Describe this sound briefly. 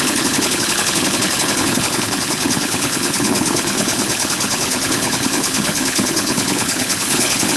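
Homemade steam engine with an epoxy-putty piston running fast and steadily on live steam, its exhaust making a rapid even chuffing over a constant hiss of escaping steam.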